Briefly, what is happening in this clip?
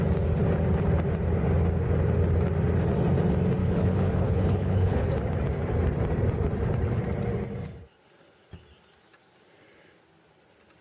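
Cabin drive noise of a VAZ-2120 Nadezhda on a dirt track: a steady low engine and road drone with the hum of its Forward Professional 139 mud tyres, which the occupants find much quieter than the VLI-5 tyres it had before.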